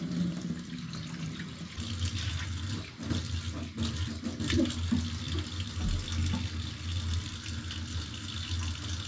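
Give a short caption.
Tap water running into a stainless steel kitchen sink while dishes are washed by hand.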